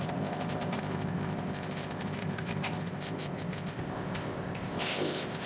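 Steady hum of a running machine, with irregular light scratches and clicks as a hand brush sweeps snow off the baler's metal frame; a louder rustle comes near the end.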